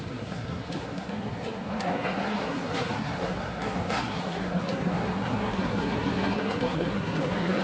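Gulmarg Gondola cabin running uphill along its cable, heard from inside: a steady rumble with a few faint clicks, louder from about halfway through.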